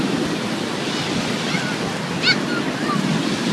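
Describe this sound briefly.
Surf on the beach with wind buffeting the microphone in a steady low rumble, with a few faint, short voices calling in the distance.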